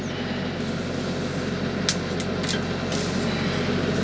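TYM T264 compact tractor's three-cylinder diesel engine running steadily at raised working throttle while the backhoe's hydraulics move the bucket. A few sharp knocks come about two to three seconds in.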